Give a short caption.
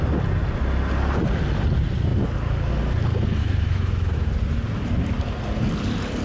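Wind buffeting the microphone of a helmet-mounted action camera in uneven gusts while a Honda Click 150i scooter is ridden, its single-cylinder engine running underneath.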